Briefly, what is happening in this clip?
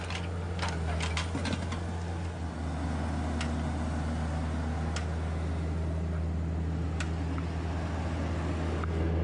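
A Bobcat 331 compact excavator runs steadily with a strong low engine hum while its bucket pulls apart a stone-block retaining wall, giving scattered knocks.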